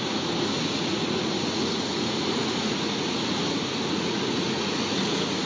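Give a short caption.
Airbus A380's four Rolls-Royce Trent 900 turbofans at low taxi thrust.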